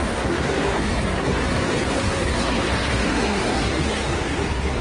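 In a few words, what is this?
waterfall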